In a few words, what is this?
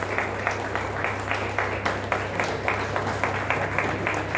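applause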